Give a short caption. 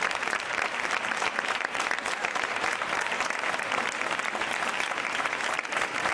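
Audience applauding steadily.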